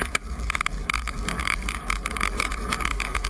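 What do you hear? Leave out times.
Wind and road noise on a camera mounted at the handlebar of a road bike riding in a group: a loud, steady low rumble with a constant hum.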